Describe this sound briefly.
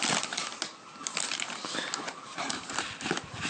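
Plastic bag crinkling and rustling as it is handled and drawn out of a small cardboard box, with cardboard flaps scraping. The handling comes in spells, with quieter pauses between them.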